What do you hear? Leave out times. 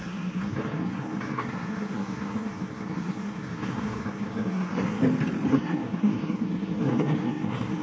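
Diesel engine of a JCB backhoe loader running steadily.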